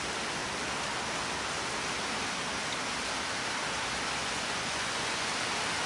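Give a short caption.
Heavy rain falling as a steady, even hiss that slowly grows louder.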